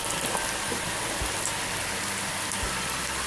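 Gram-flour-coated chickpeas deep-frying in hot oil in a kadhai: a steady sizzle with scattered crackles and pops, two of them louder near the middle.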